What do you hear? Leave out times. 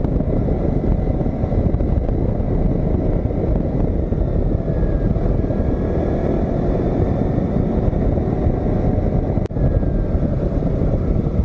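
KTM RC 200's single-cylinder four-stroke engine running as the bike is ridden, under heavy wind and road noise.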